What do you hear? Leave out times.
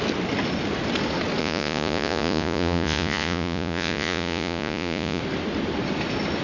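Steady riding noise from a bicycle-mounted camera: tyres rolling on the road and wind on the microphone.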